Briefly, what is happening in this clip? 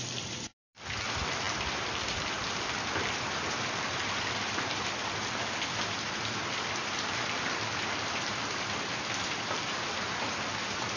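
Heavy rain pouring down, a steady dense hiss of falling water.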